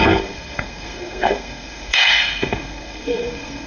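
Kitchenware being handled: a few light knocks and one sharp, briefly ringing clink about two seconds in, as a stainless steel mesh strainer and a small glass bowl are set down on the board.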